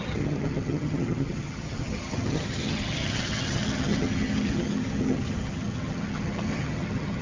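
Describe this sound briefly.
Snowplow trucks and slow traffic on a snow-covered road: truck engines and road noise.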